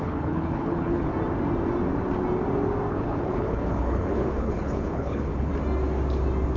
Toompuiestee, Tallinn, Estonia - Sümfoonia for an underpass